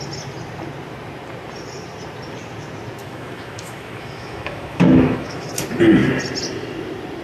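A man drinking from a can, quiet at first. A little past halfway there is a sudden loud knock, and about a second later a short voiced "mm" as he tastes the drink.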